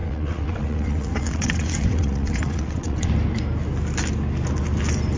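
Metal wrench clinking and clicking against bicycle parts as the wheel is worked loose: a scatter of light metallic clicks over a steady low rumble.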